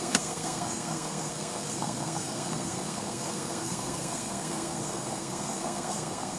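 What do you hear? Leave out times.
An insect chirping steadily.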